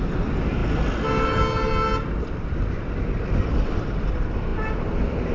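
Vehicle horns honking in city traffic: a short toot at the start, a held honk about a second long a second in, and more short toots later. Underneath is the steady low noise of engines and traffic.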